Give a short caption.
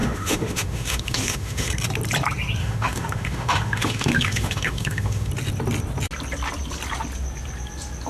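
Knife scraping the skin off a boiled pig tongue in a metal bowl of water, with wet splashing and a few sharp clinks.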